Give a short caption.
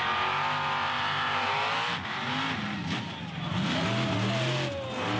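Mud truck's engine revving hard as it runs through a rutted dirt pit.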